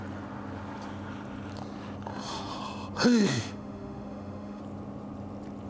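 A steady low hum runs throughout. About three seconds in, a man lets out a short exclamation that falls in pitch.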